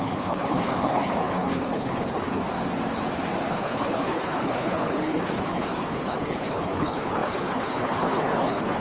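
Steady background din, like a busy roadside. In the second half a run of about ten short, high chirps repeats about three times a second.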